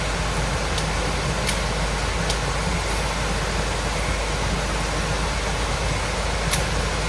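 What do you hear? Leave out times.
Steady hiss of running water from a small stream.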